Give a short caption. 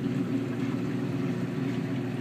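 A reef aquarium's water circulation running steadily: an even rush of moving water over a low, steady pump hum.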